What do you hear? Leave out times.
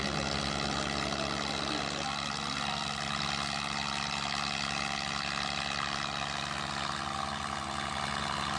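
Two Swaraj tractor diesel engines running under full load at a steady pitch as the tractors pull against each other in a tug-of-war.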